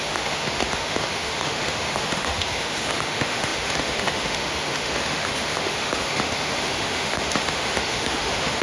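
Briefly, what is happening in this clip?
Steady rain falling.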